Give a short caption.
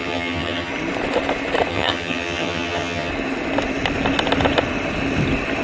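Mountain bike rolling downhill on a dirt and gravel trail: a steady rush of tyre and wind noise that swells with speed, with clicks and rattles from the bike over rough ground.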